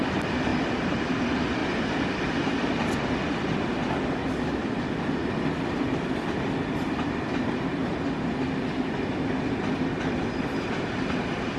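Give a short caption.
A high-speed trainset moving slowly on curved station track, with a steady high whine over the running rumble.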